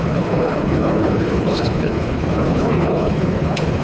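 Steady low background rumble, with a faint spoken word about two seconds in and a light click near the end.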